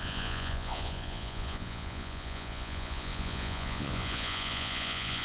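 Large SUV's engine revving with its tyres spinning in mud, the vehicle stuck; the spinning hiss swells louder about four seconds in.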